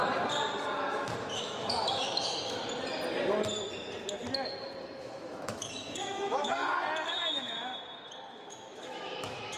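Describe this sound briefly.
A handball being bounced on a wooden sports-hall floor during play, mixed with players' shouted calls, all echoing in the large hall.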